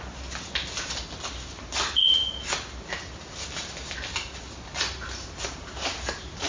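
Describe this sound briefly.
Small slips of paper being handled and unfolded: irregular crisp crinkles and rustles. A few short high chirps cut through.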